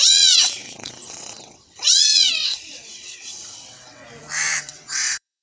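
A kitten meowing twice: short, high-pitched calls that rise and fall in pitch, about two seconds apart. Two fainter, rougher sounds follow near the end, and then the sound cuts off suddenly.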